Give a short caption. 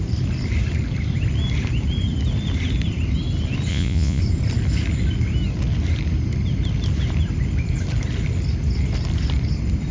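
Several birds chirping and calling, short repeated high notes and rising chirps, over a low steady rumble.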